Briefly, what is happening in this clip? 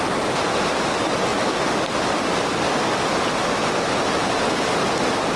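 Steady rush of a rocky mountain river tumbling over a small waterfall, an even, unbroken sound of water.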